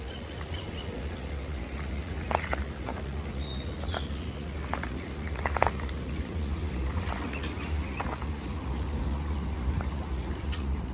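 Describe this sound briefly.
Insects chirring in a steady, continuous high-pitched chorus, over a low rumble.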